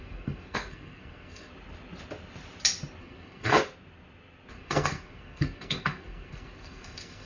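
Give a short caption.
Hands handling a small cardboard trading-card box and a foil-wrapped card pack: scattered taps, scrapes and rustles, with a few sharper knocks.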